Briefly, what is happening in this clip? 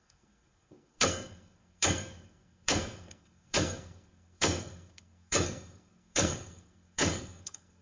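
Hammer blows on the steel suspension arm and ball joint while the worn ball joint is knocked loose. A few light taps come first.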